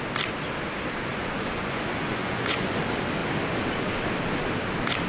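Camera shutter clicking three times, each a short sharp snap about two and a half seconds apart, over a steady hiss.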